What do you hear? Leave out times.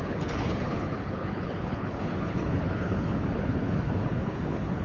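A large tracked demolition excavator's diesel engine and hydraulics running steadily, a low rumble.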